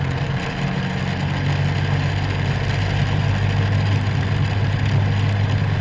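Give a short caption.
Racing kart engines at full race speed, heard onboard with other karts close ahead. The engine note rises and falls as the karts lift off and accelerate through the corners.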